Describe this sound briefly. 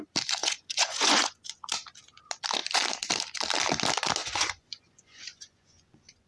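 Foil wrapper of a trading card pack being torn open and crinkled.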